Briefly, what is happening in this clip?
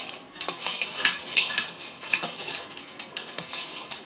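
A long spoon stirring ice cubes in a glass pitcher of lemonade: quick, irregular clinks and clicks of ice against glass, running on without pause.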